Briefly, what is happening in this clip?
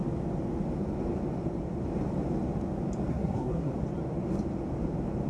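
Steady cabin drone of a Boeing 737-500 in flight, heard from inside the cabin beside the wing: the hum of its CFM56-3 turbofan engines blended with airflow noise, a dense low rumble that holds even throughout.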